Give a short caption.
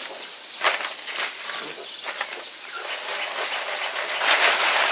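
A hissing, sizzle-like noise with scattered sharp clicks and knocks over a steady high hiss.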